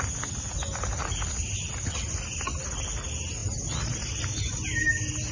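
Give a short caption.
Steady high-pitched insect drone, unbroken throughout, over a low rumble.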